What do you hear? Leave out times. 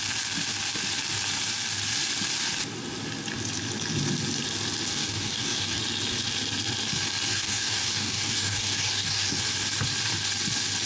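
Chopped onion and squid rings sizzling in hot olive oil in a frying pan, stirred with a spatula.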